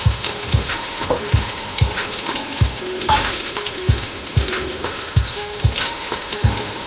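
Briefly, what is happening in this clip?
Chickpea-flour-battered chicken and vegetable shashlik skewers deep-frying in hot soybean oil.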